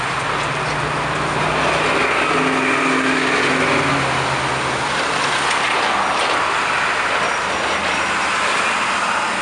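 A city bus's engine running as the bus turns and pulls past close by, growing loudest about two and a half to three and a half seconds in. After that, a van and other cars pass in steady traffic.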